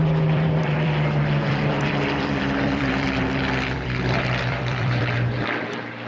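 Hawker Hurricane Mk XIIa's Merlin V12 engine running loud as the fighter passes overhead, its note falling steadily in pitch. The note drops lower and quieter near the end.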